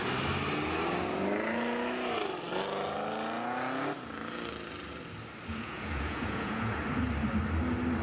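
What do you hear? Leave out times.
Fifth-generation Chevrolet Camaro accelerating away.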